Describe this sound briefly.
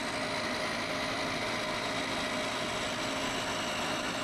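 Kearney & Trecker knee mill face-milling a cast iron straight edge: steady cutting noise from the face mill taking a pass across the casting, with the machine's spindle and table feed running.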